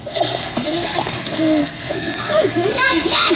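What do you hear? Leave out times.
Pool water splashing and sloshing as people wade and play in it, mixed with children's high-pitched voices and shouts.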